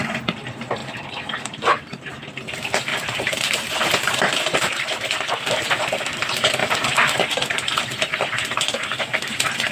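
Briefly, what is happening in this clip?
Pork frying in its own rendered fat in a lidded pan: a steady sizzle with irregular sharp pops and crackles of spattering fat.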